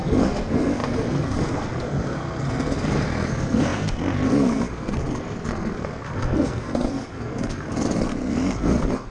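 GasGas enduro motorcycle engine revving up and down in repeated bursts, its pitch rising and falling as the bike is ridden over logs, with a brief drop in level near the end.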